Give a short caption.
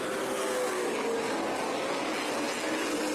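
Modified race car engines running laps together, several overlapping engine notes rising and falling in pitch as the cars accelerate and pass.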